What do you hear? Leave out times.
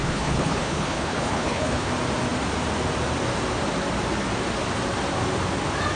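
Underground waterfall in a cave stream rushing steadily: an even, unbroken noise of falling water.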